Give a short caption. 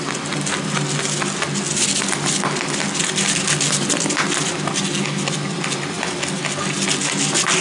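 Holland lop rabbit chewing a mouthful of dry alfalfa hay: a dense, irregular run of crisp crunches and crackles of the stalks.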